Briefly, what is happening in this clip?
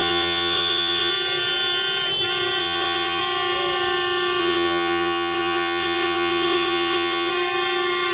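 Vehicle horns held in one long, unbroken steady blast as the coach and scooters of the procession pass.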